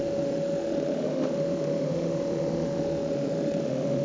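A steady hum holding one constant tone over a low rumble, with a faint tick about one and a half seconds in.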